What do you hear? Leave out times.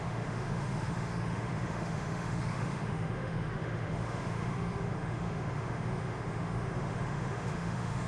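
Grasshopper 125V zero-turn riding mower running steadily under load while mowing grass, its engine and spinning blades making an even, unbroken drone.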